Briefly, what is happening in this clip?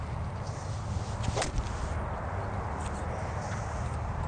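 A golf iron striking the ball from the semi-rough.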